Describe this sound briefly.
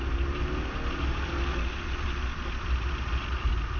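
Ford Focus ST driving at speed, heard from a camera on the outside of the car: steady heavy wind rumble and tyre-on-road noise.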